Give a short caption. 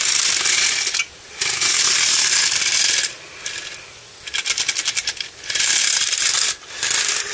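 Die-cast John Deere 450D LC toy excavator worked by hand.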